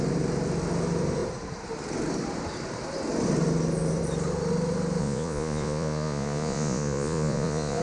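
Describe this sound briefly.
Go-kart engine running hard under the driver, its pitch dropping and picking up again several times as the kart brakes and accelerates through the corners.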